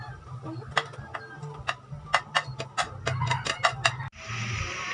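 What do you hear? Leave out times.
Slotted spatula tapping and scraping on a plate as pork tocino slices are pushed off into a frying pan: a quick run of sharp clicks.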